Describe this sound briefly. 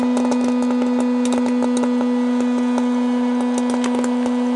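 Dash hot air popcorn popper running, its fan motor giving a loud, steady hum.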